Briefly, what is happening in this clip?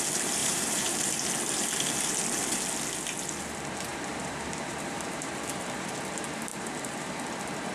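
Food sizzling in oil in a frying pan: bacon strips, fries and a raw hamburger patty in turn, a steady hiss that shifts in loudness at each change of food.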